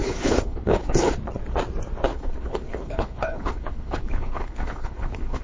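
A person eating crunchy spicy cabbage kimchi close to the microphone. About half a second and a second in come two short, hissing splutters from the mouth, the spicy food sputtering out. After them, a run of wet chewing clicks and crunches.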